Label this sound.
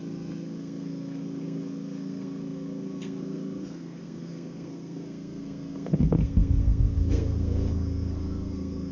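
hum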